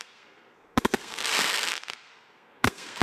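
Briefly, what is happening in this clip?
Primed Pyrotechnics Sky Breaker firework cake firing volleys of very loud salutes.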